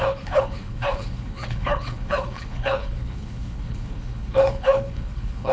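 Dog eating from a small bowl on the floor: short wet smacking and chomping sounds, often in quick pairs about every half second, with a pause of about a second and a half midway. A steady low hum runs underneath.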